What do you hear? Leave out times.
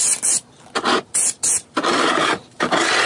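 Aerosol spray paint can hissing in many short bursts.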